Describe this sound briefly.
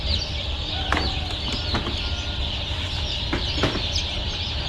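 A mass of newly hatched chicks peeping continuously, many high-pitched cheeps overlapping, over a steady low hum.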